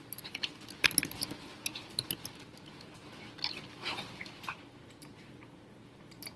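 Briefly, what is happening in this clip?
Typing on a MacBook Pro laptop keyboard.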